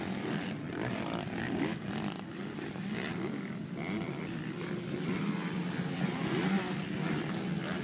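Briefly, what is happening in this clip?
Several motocross dirt-bike engines running and revving at once over the track, a continuous mixed drone whose pitches rise and fall as riders throttle on and off.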